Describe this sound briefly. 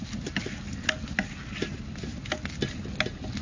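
Wooden chopsticks knocking and scraping against a stainless steel bowl while turning spice-coated tilapia, giving many short, irregular clicks.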